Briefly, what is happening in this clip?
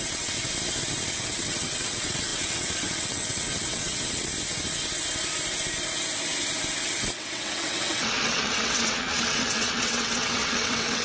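Band sawmill sawing lengthwise through a teak log on its rail carriage: a steady, loud cutting noise of the blade in the wood, with the machine's motor running.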